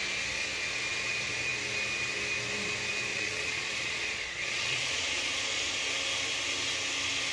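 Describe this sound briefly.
Countertop blender motor puréeing toasted chilies with water.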